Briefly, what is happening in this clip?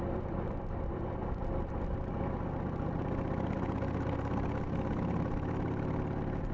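2000 Harley-Davidson Sportster 883's air-cooled Evolution V-twin running under way, heard through tapered mufflers with the baffles fitted. The exhaust note holds steady.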